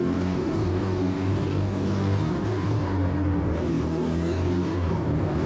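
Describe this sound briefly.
Motorcycle engines running steadily as the machines are ridden round the vertical wooden wall of a wall-of-death drum.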